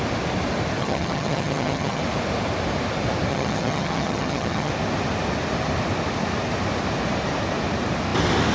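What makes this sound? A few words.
stream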